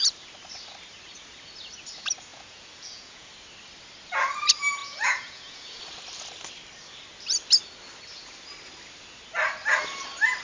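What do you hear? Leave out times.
Small birds chirping: scattered short, high chirps.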